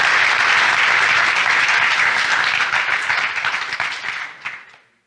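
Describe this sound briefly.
Audience applause: a few scattered claps.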